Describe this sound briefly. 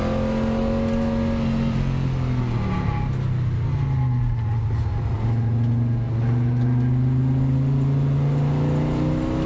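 Audi race car's engine heard from inside its stripped cabin under hard acceleration, revs climbing steadily through long pulls.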